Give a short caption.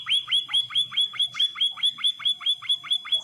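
Caged white-headed munia (emprit kaji) singing. A few thin whistles come first.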